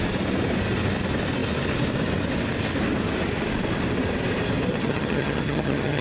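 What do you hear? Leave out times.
Grain train of covered hopper cars rolling past at steady speed: a continuous rumble and rattle of steel wheels on the rails.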